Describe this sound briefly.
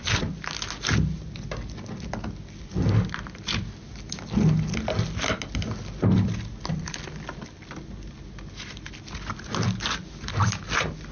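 Hands stretching, pulling and pressing glossy slime mixed with clay and foam beads. The slime gives off scattered sticky clicks and crackles as it stretches and tears apart.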